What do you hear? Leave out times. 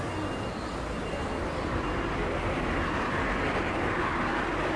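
City street traffic.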